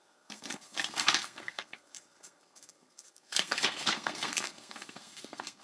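Pages of a paper instruction manual being turned and handled, rustling in two bursts, with a short sharp crackle of paper near the end.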